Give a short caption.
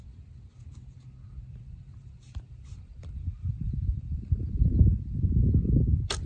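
Slingshot shots.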